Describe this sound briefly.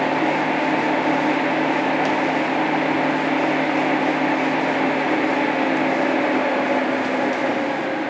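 Inside a JR Kyushu 103 series 1500-subseries EMU motor car under way: the steady running noise of wheels on rail, with the hum of its DC traction motors and gears holding a constant pitch.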